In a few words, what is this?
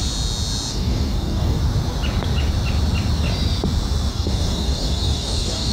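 insects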